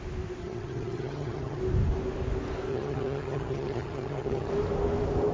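Airbus A400M's four turboprop engines with eight-bladed propellers, approaching low overhead: a steady propeller drone that grows louder and edges up slightly in pitch, over an uneven low rumble.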